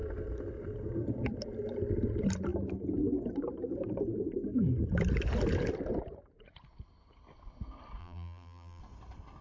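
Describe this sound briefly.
Underwater water noise and bubbling, heard through an underwater camera housing as a low, muffled rush with irregular surges and a few clicks.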